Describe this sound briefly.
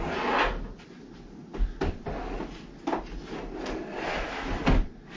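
Small plastic drawer organizers being handled and set onto shelves.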